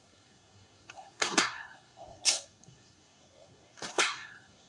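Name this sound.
shovel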